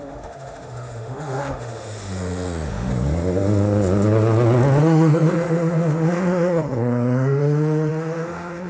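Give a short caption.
Rally car engine at high revs on a gravel stage.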